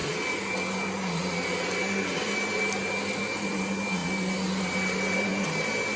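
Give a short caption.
Kirby Sentria upright vacuum cleaner running on carpet: a steady motor hum with a high whine above it.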